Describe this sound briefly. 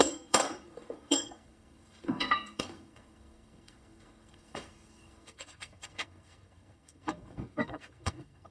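Metal-on-metal handling of a freshly machined sawmill blade adapter as it is worked off a steel bar held in a lathe chuck.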